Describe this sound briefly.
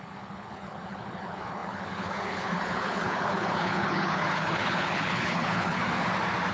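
A road vehicle passing.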